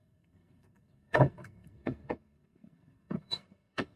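A few short, sharp clicks and taps, in pairs about a second apart: small parts and tools being handled on a workbench.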